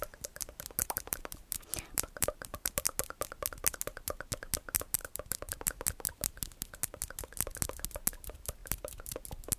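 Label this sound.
fingernails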